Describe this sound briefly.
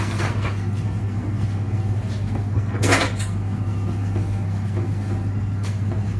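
Scattered sharp clicks and knocks of dishes and utensils being handled in a kitchen, about half a dozen spread out, over a steady low hum.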